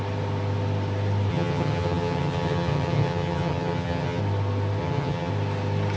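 Outboard motor of a small open metal boat running steadily underway: a constant low drone with a steady hum.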